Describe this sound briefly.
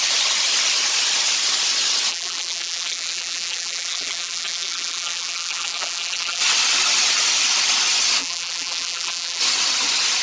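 Hot oil sizzling and bubbling steadily around flour-coated chicken pieces deep-frying in a pan.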